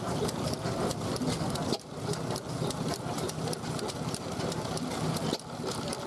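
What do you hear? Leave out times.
1906 Fairbanks Morse 2 hp stationary engine with low-tension friction-drive ignition running: a steady rapid mechanical clatter.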